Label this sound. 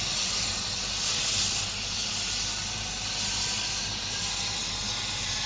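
hovercraft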